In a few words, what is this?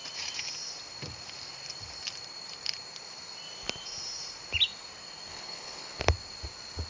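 bulbul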